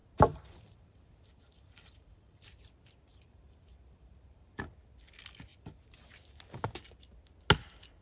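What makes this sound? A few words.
chopping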